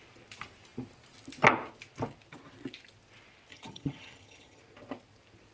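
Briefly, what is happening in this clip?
Kitchen prep sounds of a knife cutting raw chicken into sections on a wooden cutting board.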